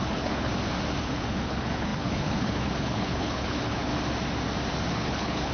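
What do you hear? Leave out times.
Steady low rumble of the car ferry Calanthe Okushiri's engines and machinery heard from on board, with an even wash of wind and water noise over it.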